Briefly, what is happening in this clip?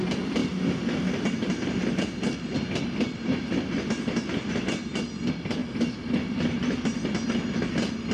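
A PKP Intercity passenger train runs through the level crossing.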